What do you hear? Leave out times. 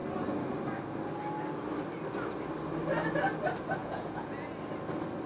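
Inside a NovaBus LFS hybrid city bus: the Cummins ISL9 diesel and Allison hybrid drive running steadily under road rumble and cabin rattles.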